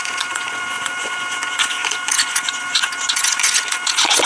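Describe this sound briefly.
Small metallic clicks and taps as bolts are started by hand.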